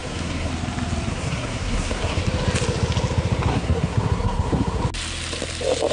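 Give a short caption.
Okra frying in a steel kadai over a wood fire, a steady sizzle under a low pulsing engine-like hum.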